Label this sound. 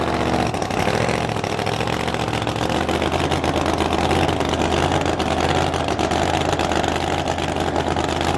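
race car engine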